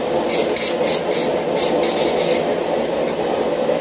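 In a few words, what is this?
wire brush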